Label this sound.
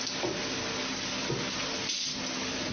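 pneumatic press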